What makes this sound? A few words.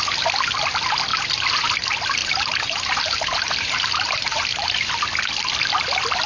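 water feature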